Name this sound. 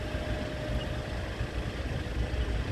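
rumble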